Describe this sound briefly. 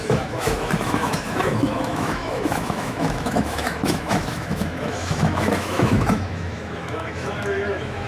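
Handling of a small black cardboard card box: it is lifted from a stack.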